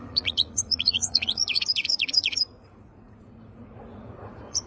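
Caged wild-caught European goldfinch singing: a rapid run of high twittering notes for a couple of seconds, then a pause and a few more notes near the end.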